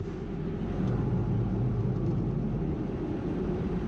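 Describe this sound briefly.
Small motorboat's engine running under way, with wind and water noise.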